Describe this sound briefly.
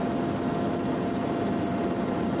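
Helicopter in flight heard from inside its cabin: a steady engine and rotor din with a few constant whining tones running through it.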